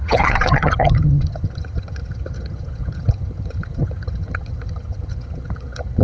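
Action camera plunged under seawater: a loud splash and bubbling about half a second in, then muffled underwater sound with scattered faint clicks and crackles, and another short bubbling burst near the end.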